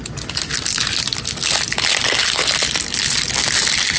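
Clear plastic wrapper of a pack of trading cards crinkling and crackling as it is handled and peeled open, getting louder about halfway through.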